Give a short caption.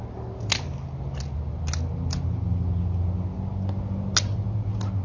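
Thin dry twigs snapping in the hands, about eight sharp irregular cracks, over a low steady hum.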